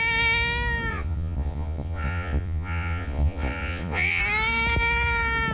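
Tabby cat meowing twice, two long loud meows of about a second and a half each that rise in pitch at the start and then hold steady, a few seconds apart.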